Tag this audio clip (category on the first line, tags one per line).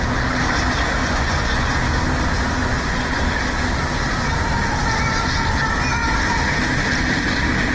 Soundscapes > Nature
natural-soundscape
raspberry-pi
alice-holt-forest